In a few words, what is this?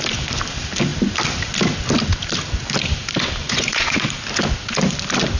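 footsteps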